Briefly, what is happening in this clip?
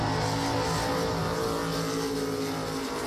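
Two Super Stock drag cars with 500 cubic inch big-block V8s running at full throttle down the drag strip.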